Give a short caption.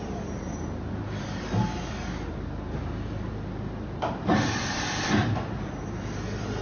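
Doosan Mynx 6500 vertical machining center moving its spindle head up and down on the Z axis.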